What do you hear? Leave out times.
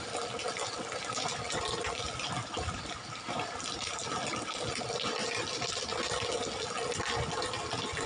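Water streaming down from an overhead bamboo pipe and splashing over a person's head and hair onto a split-bamboo floor, with small splatters and knocks throughout.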